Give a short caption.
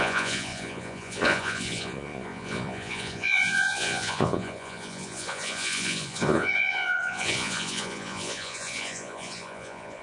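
Siamese cat meowing several times while being washed under a running kitchen tap, over the steady hiss of the tap water.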